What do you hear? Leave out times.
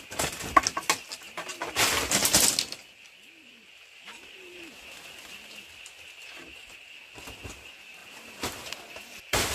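Dry palm-leaf thatch rustling and crackling and bamboo poles knocking as storm-wrecked roofing is handled and pulled apart, in several loud bursts with scattered knocks in between. A bird calls faintly in the background.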